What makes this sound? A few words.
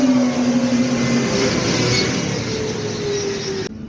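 snowmobile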